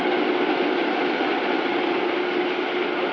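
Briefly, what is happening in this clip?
GR-12 diesel-electric locomotive and its three Materfer coaches rolling past on the rails.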